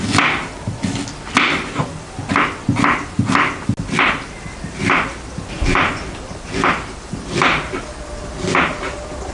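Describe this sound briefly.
Kitchen knife slicing onions on a wooden cutting board.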